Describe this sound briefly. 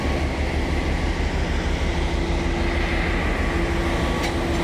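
DB class 233 diesel locomotive pulling away with a freight train.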